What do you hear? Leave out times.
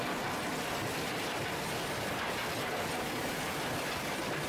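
Alluvial cassiterite sand separating plant running: steady, dense mechanical din from the vibrating feeders and processing machinery, with no pause or change.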